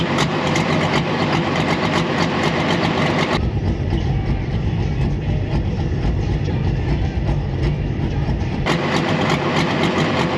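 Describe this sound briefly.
Turbocharged diesel engine of a pro stock pulling tractor running loud, with a dense rapid pulsing.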